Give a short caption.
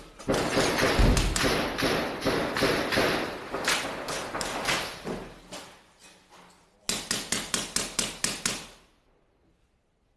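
Close gunfire inside a stone building.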